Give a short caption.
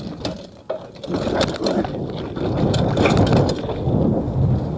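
Mountain bike coasting down a trail: the rear hub's freewheel ratcheting, with clicks and rattles over bumps and the rumble of tyres and wind.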